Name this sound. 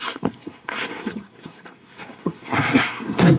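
car door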